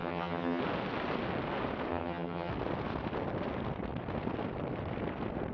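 Wind buffeting the microphone in parasail flight: a steady rushing noise that eases slightly near the end.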